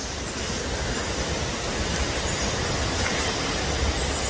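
Steady outdoor background noise with a low rumble, and a few faint, short high chirps.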